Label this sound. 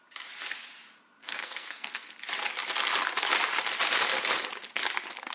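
paper bag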